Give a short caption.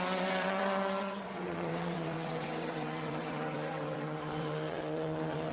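Several historic single-seater formula racing cars driving past, their engine notes overlapping and repeatedly rising under acceleration and dropping at gear changes and braking.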